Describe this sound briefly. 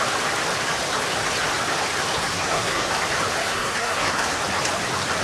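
Heavy rain falling steadily, an even hiss of countless drops that neither builds nor breaks.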